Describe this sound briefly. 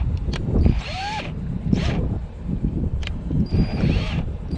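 Yellow cordless drill's motor run in a few short bursts, its whine rising and falling in pitch each time, with a couple of sharp clicks between. The keyless chuck is held by hand while the motor turns, tightening a bit in the chuck.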